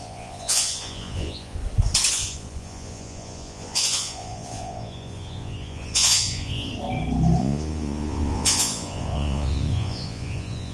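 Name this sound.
hand tool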